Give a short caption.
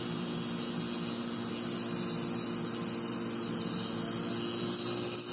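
Brand-new Toshiba N300 6TB hard drive running with a steady hum of several tones that creep slightly up in pitch.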